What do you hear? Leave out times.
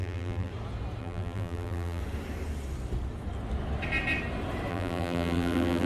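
City street traffic with a steady low hum of running and idling car engines.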